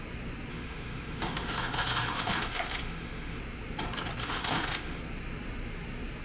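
Ice cubes clattering out of a drink-bar ice dispenser into a paper cup, in two rattling bursts: a longer one a second in and a shorter one about a second later.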